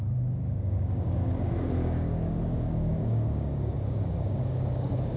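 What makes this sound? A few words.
motorcycle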